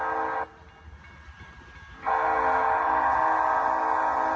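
Union Pacific freight locomotive's multi-chime air horn sounding for a grade crossing. One long blast cuts off less than a second in, and after a short pause a second long blast starts a little over two seconds in and holds.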